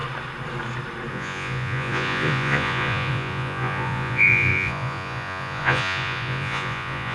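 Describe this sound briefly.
Ice hockey play heard from behind the net: skates scraping and carving the ice in swells, with sticks and the puck clacking now and then, over a steady low arena hum.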